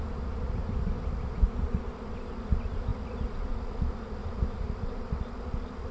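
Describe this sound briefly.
Swarm of honey bees in flight: the dense, steady buzzing hum of thousands of bees circling as the swarm gathers into a cluster on a tree limb.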